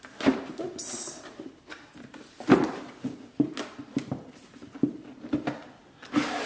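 A stiff cardboard gift box being handled and turned over in the hands: irregular knocks and taps, the loudest about two and a half seconds in, and a longer scrape of cardboard near the end.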